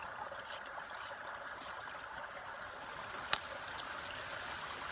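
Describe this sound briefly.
Bamboo slats clicking and rustling as they are woven with wire into a fish trap.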